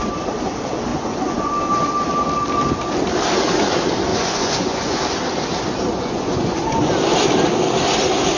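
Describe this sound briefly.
A 2 ft gauge narrow-gauge train running, heard from one of its carriages: a steady rumble and clatter of wheels on the rails.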